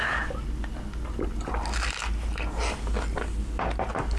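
A crunchy hard-shell taco being bitten and chewed, giving a run of irregular crisp crunches.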